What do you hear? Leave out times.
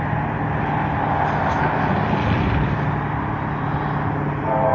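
Approaching CSX freight train: a steady rumble with a low hum.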